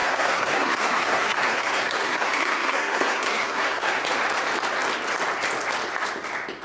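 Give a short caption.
Audience applauding.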